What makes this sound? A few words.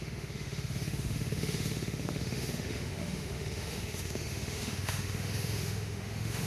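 engine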